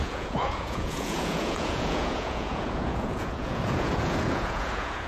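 Small waves breaking and washing over a shingle beach, with a steady rush that swells once around the middle, and wind on the microphone. A short knock about half a second in.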